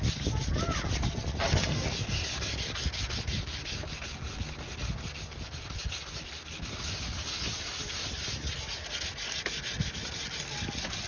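Fine 3200-grit wet sandpaper on a backing pad rubbed back and forth over a plastic car headlight lens, making a scratchy hiss of quick, light strokes as the sun-damaged, clouded surface is sanded down.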